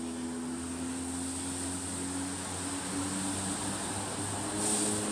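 Car engine and road noise heard from inside the cabin while driving, a steady drone whose hum rises slowly in pitch as the car gathers speed, with a brief click at the start.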